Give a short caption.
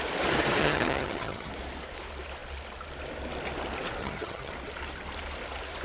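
Sea waves washing against rocks.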